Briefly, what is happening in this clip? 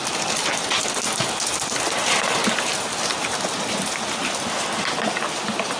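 After a moment of silence, a steady crackling hiss with scattered small clicks.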